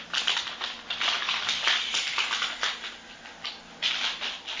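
Anti-static plastic bag crinkling and rustling in quick, irregular crackles as a graphics card is pulled out of it.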